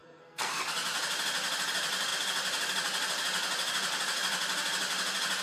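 A 2003 Ford Taurus's 3.0 L Vulcan V6 being cranked over by the starter, starting abruptly a little under half a second in. The cranking is not consistent, the sign of low compression in one or more cylinders, which the mechanic blames for the rough idle and misfire.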